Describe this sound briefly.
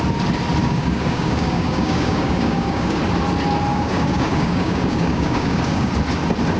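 Toyama Chiho Railway 7000-series streetcar running, heard from inside the cab: a steady loud rumble of motors and wheels on street track.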